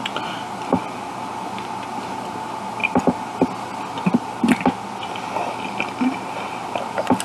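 Scattered soft wet clicks and smacks of a person chewing a hot dog, a few at a time with pauses between.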